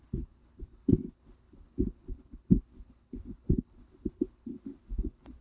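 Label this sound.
phone line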